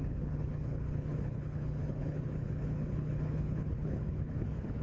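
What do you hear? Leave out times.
Yamaha Drag Star 650's air-cooled V-twin engine running steadily at highway cruising speed, a constant low hum under heavy wind and road noise.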